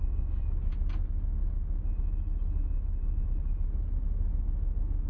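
Steady low engine and road rumble heard inside a moving tour bus, with two short clicks about half a second in.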